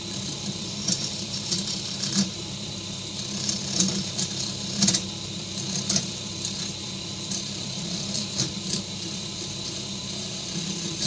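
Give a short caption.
Low-end wood lathe running with a wood blank spinning on it, its motor giving a steady hum, while a turning tool cuts the blank with an uneven scraping, rattling hiss that comes and goes.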